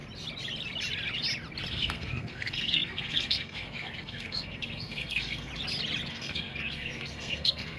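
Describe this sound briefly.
A flock of caged budgerigars chirping and chattering nonstop, many birds at once.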